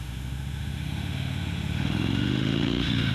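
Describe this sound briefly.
2014 Indian Chief Vintage's air-cooled Thunder Stroke 111 V-twin accelerating away, fairly quiet.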